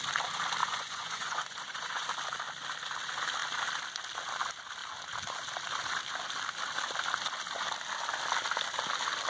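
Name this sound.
water gushing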